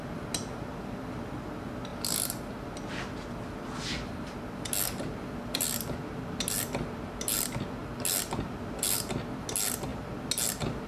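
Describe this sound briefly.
Ratchet wrench ratcheting in short back-and-forth strokes as it turns the bolt of a homemade bolt-and-washer puller, slowly drawing the oil pump out of a Laycock D-type overdrive.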